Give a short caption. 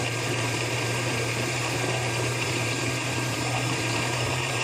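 Countertop blender running steadily at one speed, its motor humming as it purées roasted tomatillos and jalapeño into salsa.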